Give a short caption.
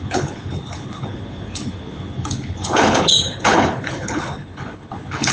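Fischer's lovebirds moving about a wire cage: quiet, scattered clicks and taps of claws and beaks on the bars and perches.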